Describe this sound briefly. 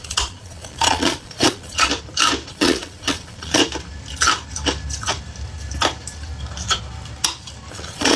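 Thin plastic ice cube tray being flexed and twisted to free the ice, with many irregular sharp clicks, crackles and clinks as the cubes pop loose and knock against the tray.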